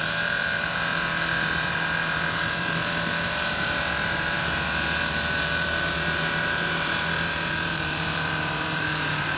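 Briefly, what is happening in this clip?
Vehicle engine running steadily and loudly.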